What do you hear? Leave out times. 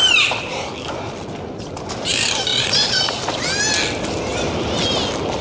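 Dolphins calling underwater: many overlapping whistles gliding up and down, mixed with rapid click trains and buzzy pulsed bursts, over a steady underwater hiss.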